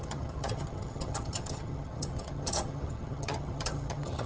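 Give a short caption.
Small, irregular metal clicks and ticks as the little screws are put back in and turned down on an embroidery machine's cap driver, over a low steady hum.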